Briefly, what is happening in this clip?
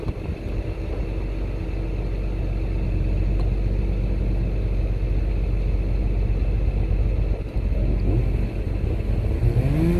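A large engine running steadily at a constant pitch.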